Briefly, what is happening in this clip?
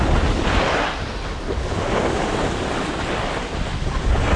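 Skis scraping and carving on groomed snow, swelling and fading with each turn, under steady wind rushing over a body-worn camera's microphone.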